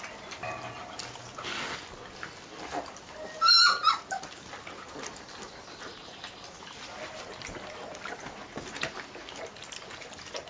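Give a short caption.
Black giant schnauzer puppies lapping milk from a shallow pan, a busy patter of small wet clicks from several tongues at once.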